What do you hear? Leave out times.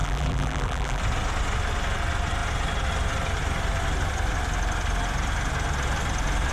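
Farm tractor diesel engines running steadily, a low even drone.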